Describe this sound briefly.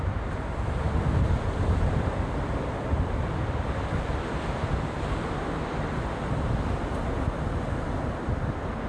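Ocean surf washing onto a sandy beach, a continuous rushing noise, with wind buffeting the microphone in low, uneven gusts.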